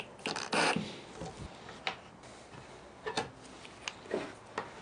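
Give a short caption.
AEG cordless drill-driver driving a screw.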